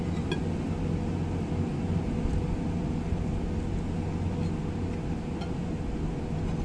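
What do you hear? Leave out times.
A steady low hum throughout, with a few faint clicks and clinks of fingers and food against a ceramic plate as rice is eaten by hand.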